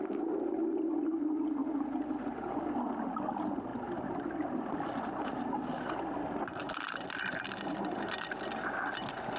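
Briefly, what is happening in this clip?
A suction gold dredge heard underwater.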